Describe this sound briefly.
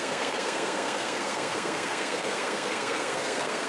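Running water, a stream flowing steadily over stones.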